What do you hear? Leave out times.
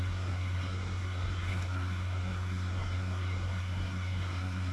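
Cessna 150's four-cylinder Continental O-200 engine and propeller droning steadily at cruise power, heard from inside the cabin, with a low, even hum that does not change.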